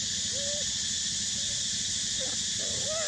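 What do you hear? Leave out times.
Outdoor ambience: a steady high hiss.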